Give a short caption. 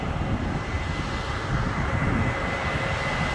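Case IH 9230 Axial-Flow combine harvesting wheat: its diesel engine and threshing machinery run with a steady drone and a high whine.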